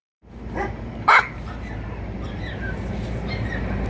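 A Pomeranian spitz barks twice about a second in, a short yap followed by a much louder, sharper bark.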